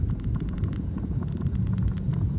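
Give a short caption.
Dark sound-design soundtrack: a dense low rumble scattered with faint crackling clicks.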